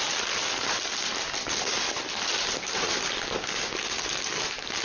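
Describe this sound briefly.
Packaging crinkling and rustling as a parcel is unpacked by hand.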